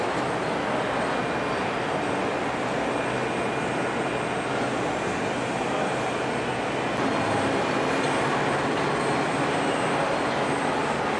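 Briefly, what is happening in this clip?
Disneyland Railroad train rolling along its track.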